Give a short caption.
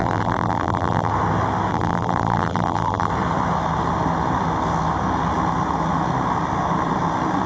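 The twin Garrett T76 turboprop engines of a Rockwell OV-10 Bronco running on the ground, propellers turning: a loud, steady drone with held tones that hardly changes.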